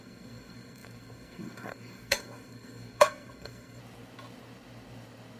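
Metal spoon and steel frying pan clinking and scraping as the pan is handled and cooked filling is scooped out of it, with two sharp clinks a little under a second apart, the second the louder.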